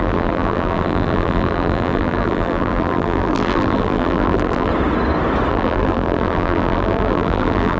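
Diesel-electric locomotives of a G-class and XR-class pair running as they haul a loaded-out grain train toward the listener at low speed, a steady engine noise with no change in pitch.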